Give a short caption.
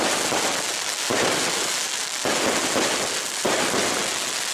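Aerial fireworks bursting overhead in a continuous barrage: a dense wash of bangs and crackle.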